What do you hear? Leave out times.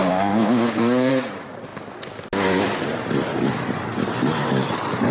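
Enduro dirt bikes racing past one after another on a forest dirt track, their engines revving up and down in pitch through the corners and gear changes.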